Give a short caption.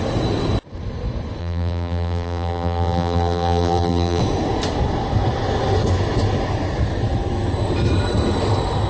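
CAF Urbos 3 low-floor trams passing close by on street track, a steady rolling rumble of wheels on rail.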